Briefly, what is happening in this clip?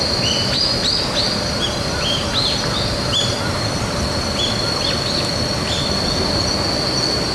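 Autumn insect chorus: a steady, unbroken high trill, with a fainter low steady tone beneath it. Short, high, falling chirps are scattered through.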